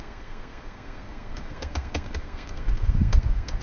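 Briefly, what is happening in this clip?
Typing on a computer keyboard: irregular key clicks as lines of code are entered.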